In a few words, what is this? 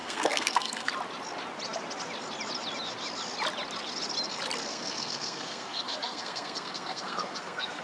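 birds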